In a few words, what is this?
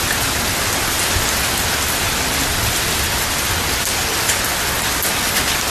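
noise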